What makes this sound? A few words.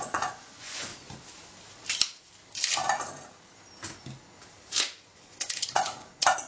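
bean pods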